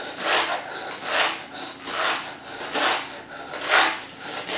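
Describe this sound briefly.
Chef's knife slicing a stack of leek into thin strips on a wooden cutting board.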